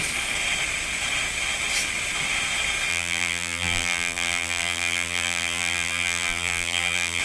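Steady background whirring hiss, like a fan or air conditioner running, with a soft thump about three and a half seconds in.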